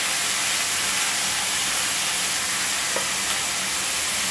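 Vegetables sizzling steadily in oil in a wok as they are stir-fried, with a light tap or two of the spatula against the pan about three seconds in.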